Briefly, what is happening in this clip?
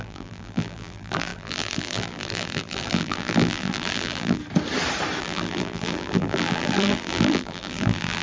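Tissue paper rustling and crinkling while a cardboard sneaker box is handled, with scattered knocks and low thumps.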